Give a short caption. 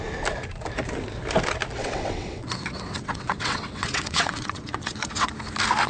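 Light scrapes, taps and crinkles as wooden frame boards are slid and nudged into place around a plexiglass sheet on concrete, in irregular short touches.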